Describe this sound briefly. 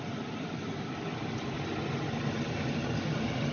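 Minced garlic sizzling in oil in a nonstick pan on an induction hob over a steady low hum. The sound grows slowly louder.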